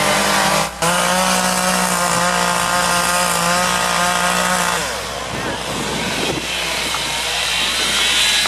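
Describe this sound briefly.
Gas chainsaw running at high revs as it cuts into a standing log.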